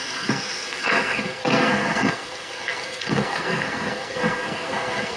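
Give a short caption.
Inline skates on rough concrete: wheels rolling, with several sharp knocks and scrapes from grinds and landings.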